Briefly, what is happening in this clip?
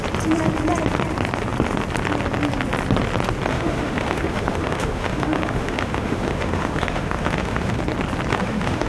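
Steady rain falling, a dense patter of drops.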